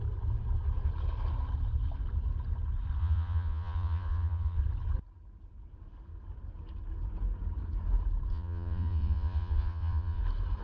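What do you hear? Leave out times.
Wind buffeting an action camera's microphone, with choppy sea water lapping and splashing against a kayak hull.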